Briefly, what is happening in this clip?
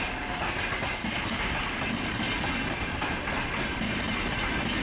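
Coaches of a locomotive-hauled long-distance passenger train rolling past close by, their wheels clattering on the rails in a steady, continuous rumble.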